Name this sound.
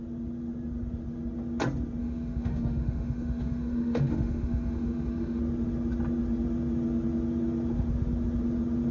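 excavator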